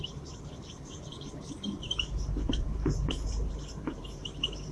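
Felt-tip marker writing on a whiteboard: short, irregular squeaks and light taps as each letter is stroked out.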